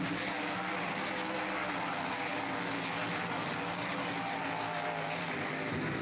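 A field of 360 sprint cars racing on a dirt oval: several methanol-burning 360-cubic-inch V8 engines running hard at once, a loud, steady blend of engine notes.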